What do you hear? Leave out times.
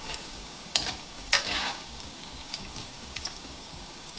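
Pieces of goat meat sizzling in oil in a non-stick wok.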